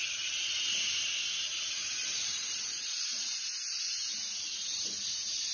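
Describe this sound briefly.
Narrow-gauge saddle-tank steam locomotive pulling away with a loud hiss of steam escaping from its cylinders.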